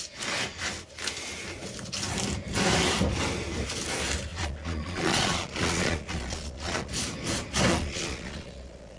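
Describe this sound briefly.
A cloth rubbing back and forth in quick strokes over a pinball machine's wooden speaker panel around the display opening, wiping off dust and grime.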